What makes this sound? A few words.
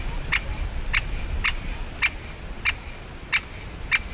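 woodpecker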